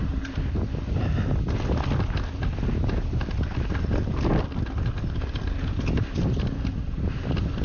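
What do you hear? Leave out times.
Wind buffeting a GoPro's microphone during a downhill mountain bike ride, with the bike rattling and knocking as its tyres run over dirt and rock.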